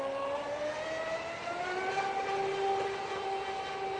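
Brushless motor of a fast electric RC boat on 6S running at high speed: a whine that climbs in pitch over the first two seconds as the boat speeds up, then holds steady.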